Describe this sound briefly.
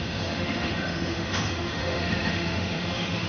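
Double-stack intermodal freight cars rolling past: a steady rumble of steel wheels on rail.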